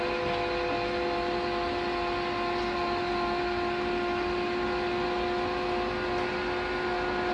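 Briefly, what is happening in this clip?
Electric power bed-lift motor in an RV garage running steadily with a constant whine while it raises the bunk beds toward the ceiling.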